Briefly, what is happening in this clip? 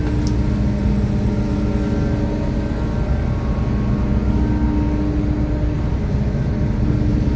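Ferry's engines droning steadily: a low rumble with a few held humming tones over it.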